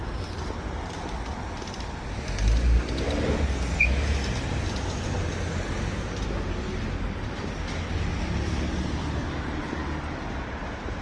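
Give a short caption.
City street ambience: a steady low rumble of traffic.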